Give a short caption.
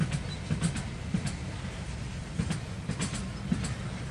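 Freight cars rolling slowly past: a steady low rumble of steel wheels on rail, with frequent sharp clicks and clanks from the wheels and couplers.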